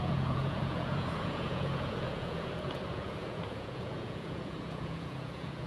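Steady low hum of a motor vehicle's engine, fading away over the first few seconds and leaving a steady outdoor background noise.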